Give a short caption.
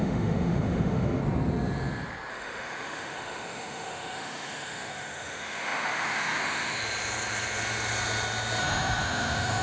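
Aircraft engine drone in flight, a steady noise with a low hum.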